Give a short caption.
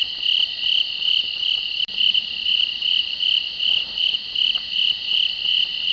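Night crickets.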